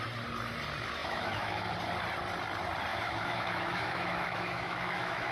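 Motorcycle engines revving continuously as the bikes circle inside a steel-mesh globe of death.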